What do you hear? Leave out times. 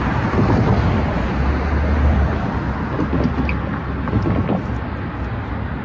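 Road traffic crossing the tracks at a railroad grade crossing.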